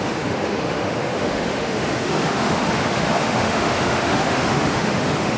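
Swollen river water rushing through the sluice openings of a concrete check dam and churning into white water below it: a steady, unbroken rush.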